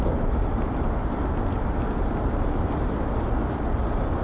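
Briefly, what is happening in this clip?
Steady wind rushing over the microphone of a rider moving along on an e-bike, heaviest in the low end.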